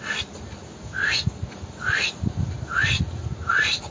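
Breathy, whisper-like vocal sounds from a person, five short ones at about one a second, each rising in pitch.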